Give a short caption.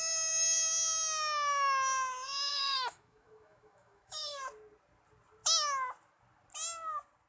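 A kitten meowing.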